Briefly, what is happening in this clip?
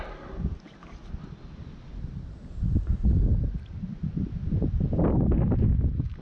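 Low rumbling and bumping handling noise on a close camera microphone while a jack pike is held upright in the canal water to recover before release.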